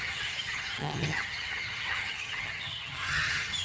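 Red deer stag giving a short, low call about a second in, with birds chirping in the background.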